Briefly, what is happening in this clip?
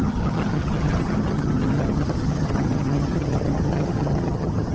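Lotus Elise 111S's 1.8 Rover K-series VVC four-cylinder engine running hard at high speed on track, with heavy wind noise on the microphone. The engine note drops and picks up again several times through the lap.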